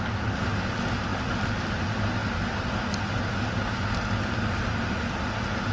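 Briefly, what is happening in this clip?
Egg and bread frying in a non-stick pan: a steady sizzle over a low hum, with scattered clicks and knocks of the pan and utensils.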